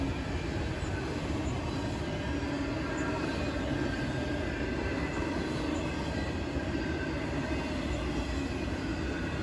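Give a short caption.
Freight train of autorack cars rolling past close by: a steady rumble of steel wheels on rail.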